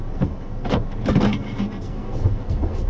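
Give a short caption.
Car engine and tyres rumbling low as the car creeps along, heard from inside the cabin.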